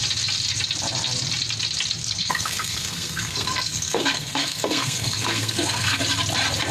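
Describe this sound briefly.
Ginger frying in a little hot oil in a large aluminium pot, a steady sizzle, with a metal spatula scraping and stirring against the pot bottom.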